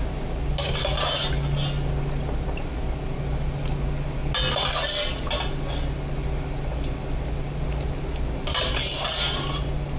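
Metal ladle scooping vegetable chunks from a stainless steel pot and tipping them into a pot of boiling broth, three times, each drop a short noisy burst of about a second. A steady low hum and the bubbling of the pot run underneath.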